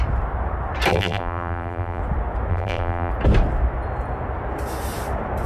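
A sharp clack about a second in, then a heavier, louder thump about two and a half seconds later, over a steady low background rumble.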